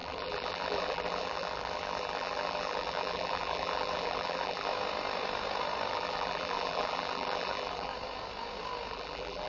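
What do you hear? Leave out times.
Golon AM radio tuned across the medium-wave band, giving a steady hiss of static with weak, distant stations buried in it. The noise changes character a few times as the frequency steps up.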